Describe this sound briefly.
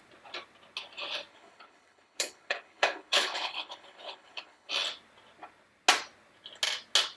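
Small pegs of a nine-hole peg test clicking and tapping against a blue plastic pegboard and its dish as they are handled at speed.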